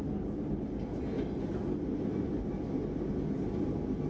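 Stockholm Metro C14 train running along the track, heard from inside the carriage: a steady low rumble of wheels and running gear.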